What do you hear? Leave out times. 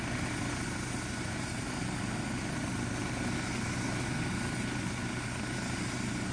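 Eurocopter EC135 air-rescue helicopter running on the ground with its main rotor turning, before lift-off: steady twin-turbine whine with a high constant tone over the rotor's low rumble.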